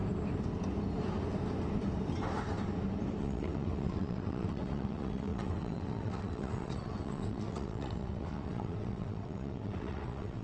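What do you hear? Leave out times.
Demolition excavator's diesel engine running steadily under load, with scattered crashes and clanks as it pulls down steel roof framing and metal sheeting.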